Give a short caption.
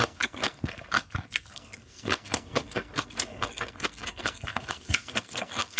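Close-miked chewing of crunchy kimchi and rice.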